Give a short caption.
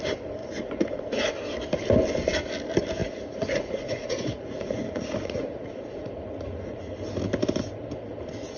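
Cardboard packaging being opened and handled: irregular scraping, rubbing and tapping of cardboard.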